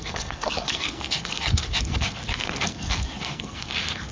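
Small dog panting close to the microphone, mixed with irregular short clicks and scuffs.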